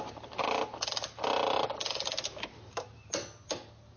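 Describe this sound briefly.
Torque wrench ratcheting in quick back-and-forth strokes as it tightens the oil filter housing cap on a BMW N54 engine toward 25 newton meters.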